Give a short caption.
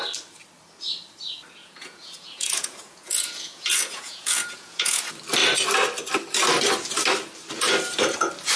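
Ratchet wrench clicking in quick runs while nuts on a motorcycle engine are loosened, with scattered metallic clinks of parts being handled.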